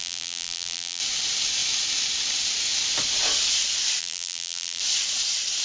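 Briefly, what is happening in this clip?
Sliced onions and sausage sizzling in a frying pan, a steady hiss, with scattered sharp clicks as they are stirred and three dull knocks as the pan is moved and tossed on the burner.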